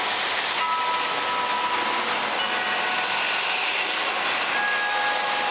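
Wako clock tower's time-signal chime bells ringing out over the Ginza crossing, a new bell note struck every couple of seconds and each ringing on, over steady city traffic noise.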